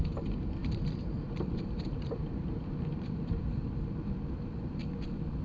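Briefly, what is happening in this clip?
Steady low rumble of wind on the microphone and tyres rolling on a paved path as the camera rides along, with a few louder knocks.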